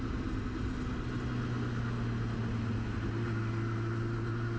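2007 Kawasaki ZX-10R's inline-four engine running steadily at low road speed, with wind and road noise rushing over the microphone.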